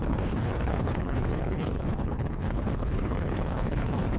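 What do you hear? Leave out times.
Smart Roadster driving at speed: heavy, steady wind noise on the microphone over the car's engine and road noise.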